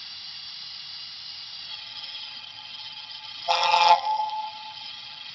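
Sound-fitted Dapol model of a Gresley A4 steam locomotive playing a steady steam hiss through its speaker, with one short whistle blast of several notes together about three and a half seconds in.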